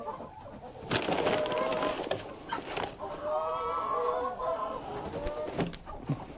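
Backyard hens clucking and giving drawn-out calls. A rustling scuffle starts about half a second in, and there is a single knock near the end.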